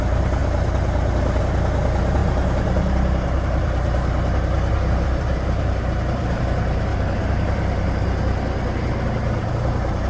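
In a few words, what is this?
truck engine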